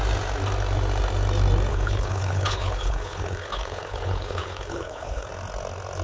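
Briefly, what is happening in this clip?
Powertrac Euro 50 tractor's diesel engine running steadily under load as it pulls a 16-disc harrow, growing fainter as the tractor moves away.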